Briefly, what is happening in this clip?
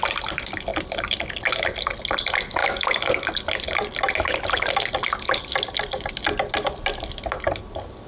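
Silicone-coated whisk beating thin chocolate crepe batter in a glass bowl: rapid wet sloshing and clicking of liquid.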